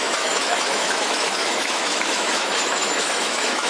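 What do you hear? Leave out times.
Many people on the surrounding balconies clapping and banging metal plates and utensils: a dense, continuous clatter with no break.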